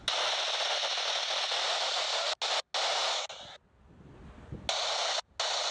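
Railroad scanner radio breaking squelch with loud static hiss and no voice. It comes on abruptly for about three and a half seconds with two brief dropouts, cuts off, then returns about a second later.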